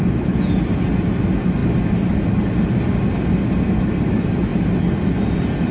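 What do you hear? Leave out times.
Steady cabin noise inside an Airbus A380 airliner at cruise: a constant rush of airflow and engine noise, heaviest in a low hum, with no change.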